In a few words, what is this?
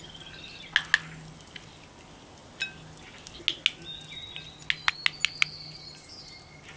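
pomegranate seeds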